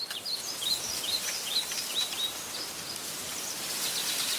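Small birds chirping over a steady outdoor hiss: scattered short chirps through the first couple of seconds, then a quick run of notes about four seconds in.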